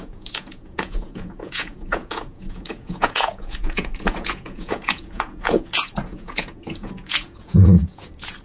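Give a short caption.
Close-miked biting and chewing of a soft sponge cake topped with whipped cream: a steady run of wet mouth clicks and smacks.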